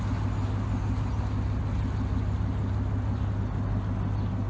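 Boat's outboard motor running steadily at low speed across open water, a constant low hum.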